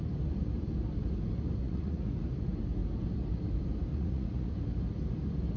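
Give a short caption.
Steady in-flight cabin noise of an Airbus A320neo (A320-271N) with Pratt & Whitney PW1100G geared turbofan engines: a constant low rumble of engines and airflow, heard from a window seat over the wing.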